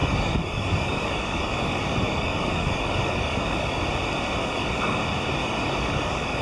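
Steady rushing of river water, with wind rumbling on the microphone.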